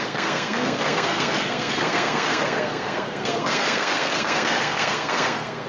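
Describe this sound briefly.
Strings of firecrackers going off in a loud, dense, continuous crackle of rapid bangs, with a few short lulls.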